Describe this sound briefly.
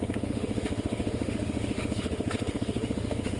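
Trail motorcycle engine running steadily at low, even revs while riding through the woods.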